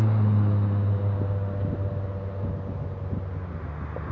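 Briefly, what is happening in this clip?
Cars driving past on the road one after another.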